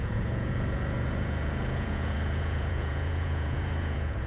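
Motorcycle engine running steadily while riding, with a steady low drone and wind rush on a camera mounted to the motorcycle's windscreen.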